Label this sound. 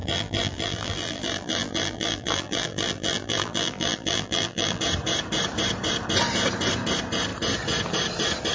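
sound module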